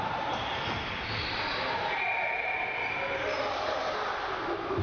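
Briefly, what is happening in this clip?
Box lacrosse game in an indoor arena: players and spectators shouting and calling, echoing in the hall.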